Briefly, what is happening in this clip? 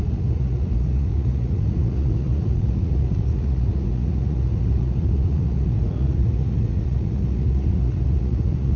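Steady low rumble of engine and airflow noise inside a jet airliner's cabin during the descent to landing.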